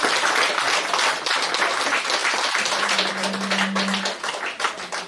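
A congregation applauding: dense clapping that starts suddenly and thins out toward the end. A short, steady low tone sounds for about a second and a half in the middle.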